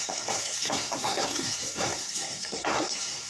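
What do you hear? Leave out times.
Chopped onions sizzling in hot oil as they sauté, stirred with a wooden spatula that scrapes and knocks against the pan.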